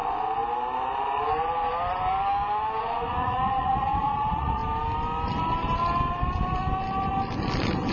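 Home-built electric longboard's electric drive motor whining, its pitch rising steadily as the board speeds up, over the rumble of the wheels rolling on asphalt.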